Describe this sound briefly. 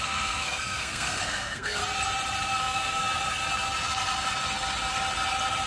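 Huina RC excavator's electric motors and gear drives whining steadily as the boom, arm and bucket are worked, the pitch dipping briefly now and then as a motor takes load or changes direction.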